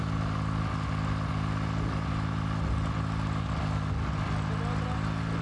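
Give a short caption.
A steady, unchanging low engine drone with several even hum tones.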